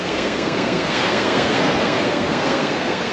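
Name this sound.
ocean waves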